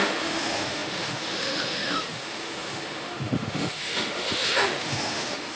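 Corded electric drill with a twist bit boring into pine, the motor running as the bit cuts into the wood, louder in the second half.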